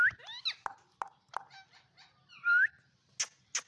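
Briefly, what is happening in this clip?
Rose-ringed parakeets (Indian ringnecks) calling: repeated harsh, high screeches and chattering with sharp clicks, broken by a few short rising whistles.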